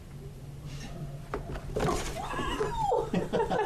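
A woman laughing near the end, just after one long cry that rises and then falls in pitch, over a low steady hum.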